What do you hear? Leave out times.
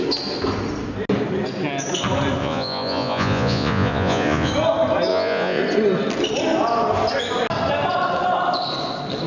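Live sound of an indoor basketball game: a basketball bouncing on the gym floor, short high squeaks and players' voices, all echoing in the hall.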